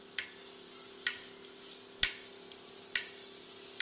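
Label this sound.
frying food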